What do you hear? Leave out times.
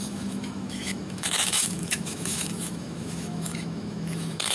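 Small scissors snipping stiff dried lontar palm leaf (ental), a string of short, crisp, irregular cuts mixed with the rustle of the leaf strips being handled and folded. A faint steady low hum sits underneath.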